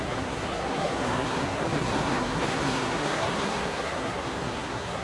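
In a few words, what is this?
waves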